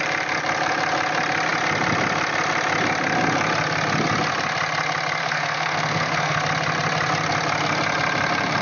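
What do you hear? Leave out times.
Dodge Ram 2500's 6.7-litre Cummins turbo-diesel inline-six idling steadily, heard from over the open engine bay.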